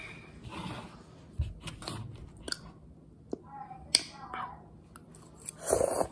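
A person eating instant ramen noodles off a plastic fork close to the microphone: chewing and mouth sounds with a few sharp clicks, and a louder burst about five and a half seconds in as a forkful of noodles goes into the mouth.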